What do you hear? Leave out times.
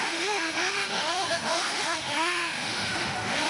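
Several 1/8-scale nitro buggies' small .21 glow engines revving as they race round a dirt track. Many overlapping engine notes rise and fall constantly as the drivers throttle on and off.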